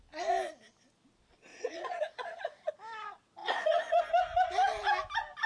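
People laughing hard: a few short vocal bursts, then a loud run of quick, even laughs in the second half.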